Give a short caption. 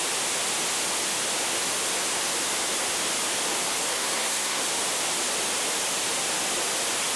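Tall, narrow waterfall pouring down a rock face: a steady, unchanging rush of falling water, heavy in high hiss.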